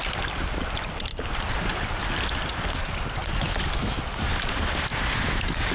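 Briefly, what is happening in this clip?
Wind rumbling on the microphone over water sloshing against a small kayak's hull, a steady noise throughout, with a few faint clicks.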